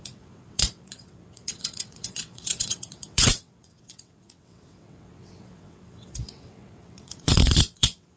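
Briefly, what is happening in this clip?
CTS-Thompson 1010C chain-link handcuffs worked by hand, the steel bow ratcheting through the cheek plates.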